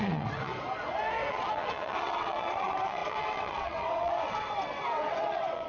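Crowd of spectators cheering and shouting, many voices calling out over one another.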